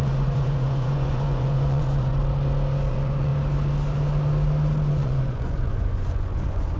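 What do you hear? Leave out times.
Motor vehicle engine running steadily under way.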